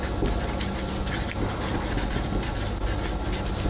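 Marker pen writing on paper: a run of short, faint strokes of the tip scratching across the sheet as words are written.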